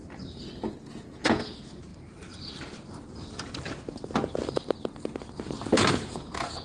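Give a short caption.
Scattered plastic clicks, taps and knocks with faint rustling as a washing machine's control board and selector switch are handled and pressed into the plastic control panel.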